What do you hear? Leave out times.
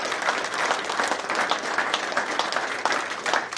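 A roomful of people applauding: dense, steady clapping from many hands.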